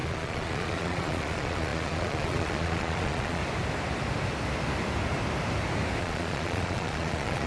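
Fast river rushing through whitewater rapids: a steady, even rush of water.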